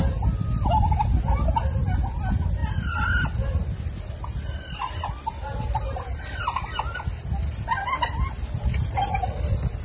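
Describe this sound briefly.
Farmyard poultry, turkeys among them, calling with many short clucks one after another over a steady low rumble.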